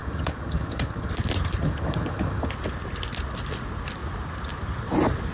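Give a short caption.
Small, newly lit kindling fire of twigs and brush crackling in irregular faint clicks and pops, with a few louder snaps among them.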